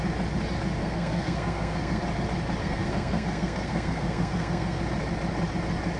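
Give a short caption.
Diesel train engine running steadily, a low even hum, while the train moves slowly along a station platform.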